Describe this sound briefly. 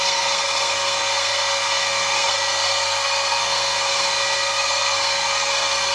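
Bench polishing motor with a buffing wheel running steadily: a constant machine hum and whir.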